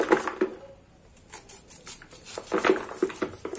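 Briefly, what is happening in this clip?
Kitchen knife scraping kernels off an ear of fresh corn into a plastic basin, in about four bursts of quick strokes with kernels dropping into the bowl. The corn is tender, so the kernels come off easily.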